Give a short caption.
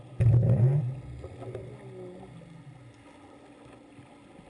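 Muffled underwater noise picked up through a GoPro's waterproof housing.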